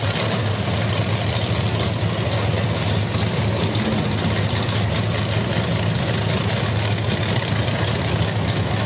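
Drag race cars' engines idling loudly and steadily on the start line, a deep, evenly pulsing engine note with no revving.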